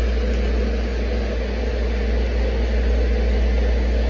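A steady low hum with a faint, even hiss over it; nothing starts, stops or changes.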